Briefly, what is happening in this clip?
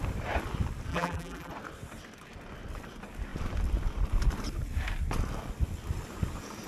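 Mountain bike descending a dirt singletrack.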